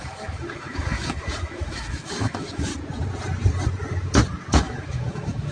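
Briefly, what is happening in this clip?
Rustling and rubbing of a quilted leatherette seat cover being worked over a car seat by hand, over a low steady hum.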